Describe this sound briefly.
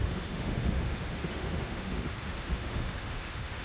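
Recorded rain and thunder: a steady hiss of heavy rain with low rumbling thunder, with no instruments playing.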